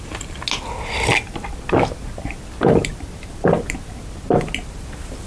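Close-miked drinking from a mug: a short sip, then about five swallowing gulps, roughly one a second.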